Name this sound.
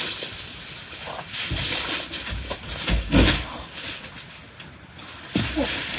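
aluminium foil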